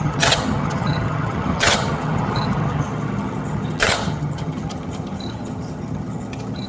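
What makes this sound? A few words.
camera shutter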